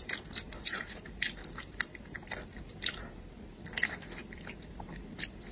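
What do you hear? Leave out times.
Close-miked eating of spicy braised crucian carp: irregular chewing and lip-smacking mixed with chopsticks scraping and tapping against the tray as fish meat is picked from the bones.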